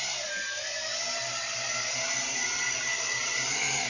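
Small battery-powered quadcopter's electric motors and propellers whining steadily as it flies, the pitch wavering slightly with the throttle, then dropping sharply near the end.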